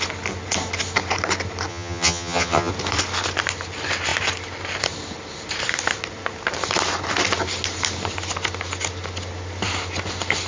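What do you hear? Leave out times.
Square origami paper rustling and crinkling under the fingers as it is folded and the crease pressed flat, in scattered soft rustles and clicks.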